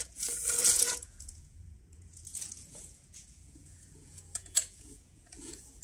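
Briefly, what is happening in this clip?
Clear plastic bags crinkling and tearing in repeated bursts as vacuum-cleaner extension rods are pulled out of their wrapping.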